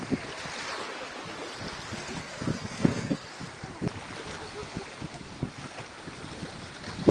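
Wind buffeting the microphone over the steady wash of small waves on the shore, with louder gusts about three seconds in and again near the end.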